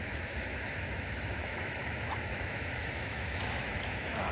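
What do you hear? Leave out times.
Wind buffeting the microphone, a rough, uneven rumble throughout.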